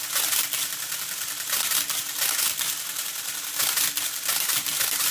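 Monroe CSA10 electro-mechanical calculator running an automatic division: a fast, dense clatter of levers and cams over a steady motor hum as the carriage steps along. It stops suddenly near the end, when the division is finished.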